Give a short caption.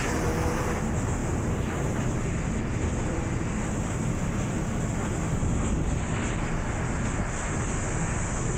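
Schwartmanns Ultra-Cut laser cutting machine cutting sheet metal: a loud, steady rushing noise with a low rumble, and a high hiss that starts and stops many times as the cutting head works through the part.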